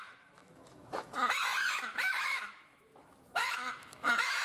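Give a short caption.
Macaws squawking.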